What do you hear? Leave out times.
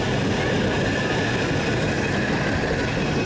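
Open-top heritage tram running along street track, heard from on board: a steady rumble of the steel wheels on the rails, with a faint high wheel squeal through most of it.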